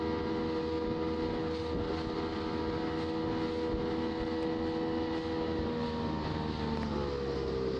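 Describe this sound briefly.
Motorboat engine running at a steady towing speed.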